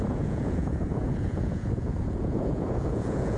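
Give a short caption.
Wind buffeting the microphone with a steady low rumble, over the wash of small waves breaking on the shore.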